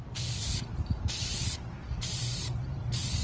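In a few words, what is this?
spray can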